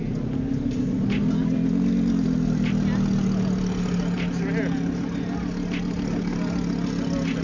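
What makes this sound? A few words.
car engine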